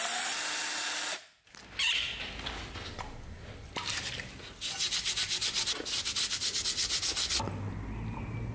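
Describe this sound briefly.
Glue and powder filler being stirred with a stick in a plastic cup.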